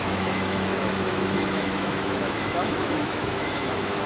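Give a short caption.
Steady running noise of a moving passenger train heard from aboard a car: a low, even rumble with a hum underneath.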